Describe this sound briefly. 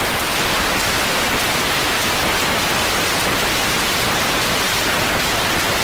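Loud, unchanging static hiss, like white noise, with no pitch or rhythm in it.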